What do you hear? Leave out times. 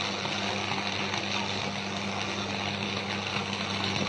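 Sustained power arc on a high-voltage transmission line tower: a steady harsh electrical buzz with a crackling hiss over it. It is a line fault, the arc burning between conductor and tower hardware.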